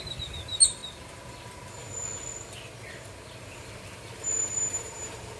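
A quick falling run of faint bird chirps in the first second, broken by one sharp click, then two brief thin high whistles later on, all over a steady low background rumble.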